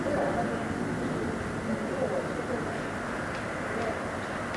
Hermann-Föge-Weg, Göttingen, Germany - Blurred conversation
Recorder: SONY IC recorder ICD-PX333
Blurred conversation among women scholars.